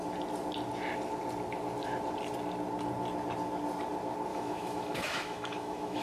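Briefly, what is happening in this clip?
Close-miked chewing of a piece of breakfast-burrito tortilla.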